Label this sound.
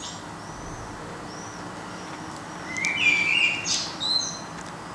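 songbird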